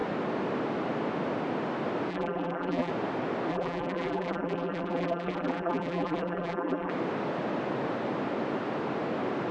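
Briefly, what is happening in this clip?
FM receiver tuned to 145.800 MHz giving a steady static hiss with no SSTV tones in it: nothing is being received, the ISS being only a few degrees above the horizon near loss of signal.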